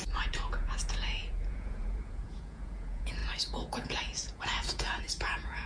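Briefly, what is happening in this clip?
A woman whispering.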